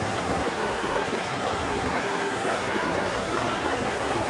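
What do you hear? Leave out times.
River water running over a shallow stony riffle.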